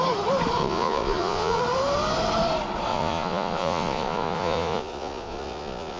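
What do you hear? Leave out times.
Sur-Ron electric dirt bike being ridden: the electric motor's whine rises and falls in pitch with the throttle over a steady rushing noise.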